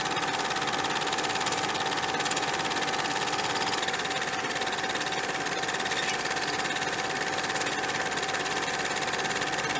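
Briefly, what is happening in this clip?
A steady mechanical hum with a constant whine in it, unchanging throughout, over a background hiss.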